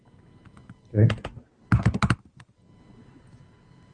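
A short burst of computer keyboard typing: five or six quick clicks within about half a second, a couple of seconds in, heard over a video-call microphone.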